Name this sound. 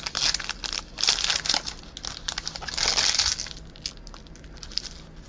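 card pack wrapper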